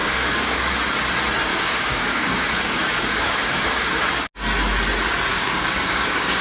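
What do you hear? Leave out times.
Handheld hair dryer blowing steadily as it dries wet hair.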